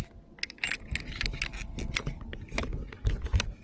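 Plastic cup-holder mounting bracket and its quick-release locking screw being handled and turned, giving a run of small sharp clicks and rattles over a low rumble.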